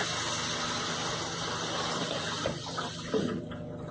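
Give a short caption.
Water running from a tap into a sink, starting and stopping.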